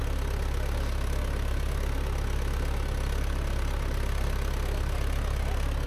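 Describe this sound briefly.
Tractor engine running steadily with a low, even drone while pulling a five-tyne cultivator.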